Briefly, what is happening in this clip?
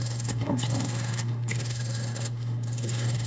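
Scrubbing a small black plastic toy part by hand in soapy water: runs of rapid rubbing strokes broken by short pauses.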